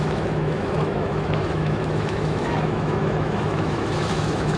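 Twin diesel engines of PCF-816, a Vietnam-era Swift boat, running under way: a steady low drone that holds even.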